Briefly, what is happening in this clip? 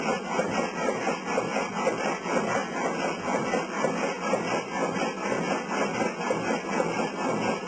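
Historic vertical frame saw, belt-driven by an old electric motor, running steadily as its reciprocating blade frame cuts through a log. It makes a continuous rhythmic clatter.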